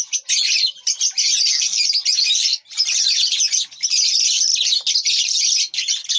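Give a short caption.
A flock of lovebirds chattering: a dense, unbroken mass of high, shrill chirps and twitters.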